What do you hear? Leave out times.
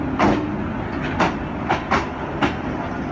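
An old electric multiple unit (EMU) local train rolls past along the platform with a steady rumble.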